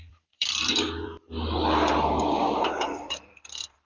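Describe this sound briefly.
Hand ratchet and socket clicking and clacking off and on as bolts are run down at the back of an LS engine.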